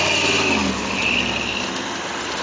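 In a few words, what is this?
pickup truck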